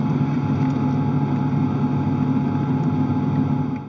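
Steady hum and rush of the International Space Station's cabin ventilation fans and equipment, with a low drone and a few faint steady tones in it.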